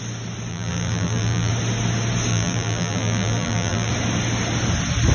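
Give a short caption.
Mark VII soft-touch automatic car wash running: water spraying over a car in the bay.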